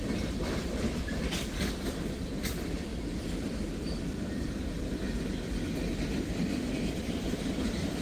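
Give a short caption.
A Norfolk Southern mixed manifest freight train's cars rolling steadily past: a continuous low noise of steel wheels running on the rails as tank cars, flatcars and boxcars go by.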